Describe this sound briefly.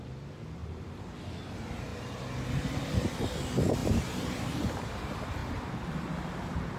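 Passing road traffic.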